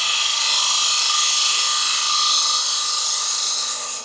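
Square high-speed-steel cutter of a Robert Sorby TurnMaster making a shear cut inside a wooden bowl spinning on a lathe: a steady hissing scrape of wood being shaved for a finishing cut. It stops suddenly about four seconds in as the cutter leaves the wood.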